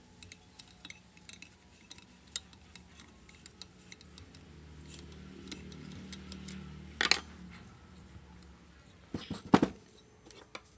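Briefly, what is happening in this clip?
Metal hand tools clinking and knocking against a chainsaw's engine parts as it is taken apart.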